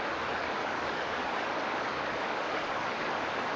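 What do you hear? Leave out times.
Mountain creek flowing: a steady, even rush of running water.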